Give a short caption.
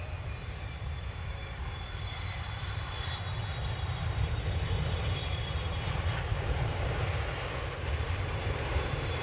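Aircraft engines at takeoff power, a loud continuous roar that swells.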